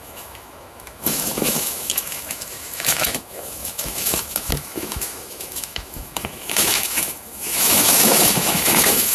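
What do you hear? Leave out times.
Leaves and twigs of wild huckleberry bushes rustling and crackling as they are pushed through and handled, in two louder stretches, with a few sharp twig snaps.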